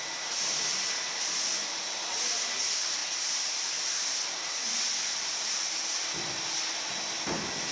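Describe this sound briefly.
Wet-and-dry canister vacuum running steadily with a high whine, its floor wand sucking water off a wet tiled floor.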